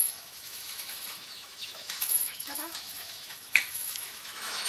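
German Shepherd moving about on a concrete floor: faint scuffling with scattered clicks, a short low sound a little past halfway, and one sharp click near the end.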